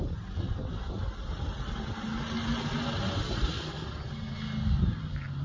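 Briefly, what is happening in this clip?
Comp safari off-road racing vehicle's engine driving hard through sand.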